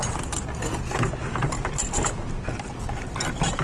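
Irregular metallic clinks and knocks from a turbocharger being twisted and wiggled up out of a 6.0L Powerstroke diesel's engine bay.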